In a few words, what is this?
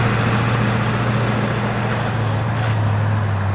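diesel truck engine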